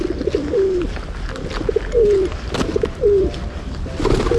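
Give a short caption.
Feral pigeons cooing, one short coo after another, each falling in pitch.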